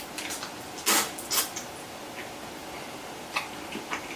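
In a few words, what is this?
eating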